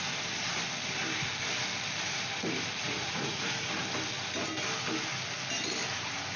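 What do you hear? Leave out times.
Cut vegetables sizzling in hot oil in a steel kadai, being stirred with a metal spatula that scrapes against the pan now and then.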